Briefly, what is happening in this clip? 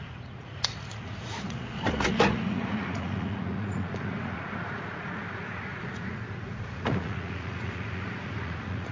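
Car door of a Pontiac Aztek.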